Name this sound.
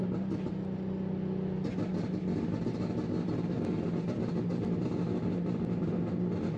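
car engine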